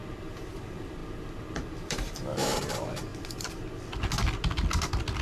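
Trading cards being handled on a tabletop. There is a short rustle about two seconds in, then a quick run of light clicks and taps in the last two seconds as cards are set down and squared up.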